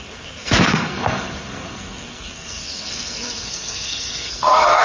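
A single gunshot, a sharp crack about a second in followed by a fainter echo, from a poacher's gun killing an elephant. Near the end a loud, steady sound comes in and holds.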